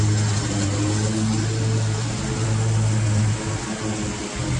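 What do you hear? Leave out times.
Husqvarna Z454XS zero-turn mower running and cutting thick, tall grass.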